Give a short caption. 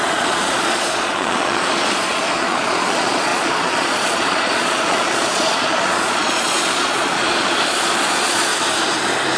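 Jet airliner engines running: a loud, steady rushing noise with a constant whine through it.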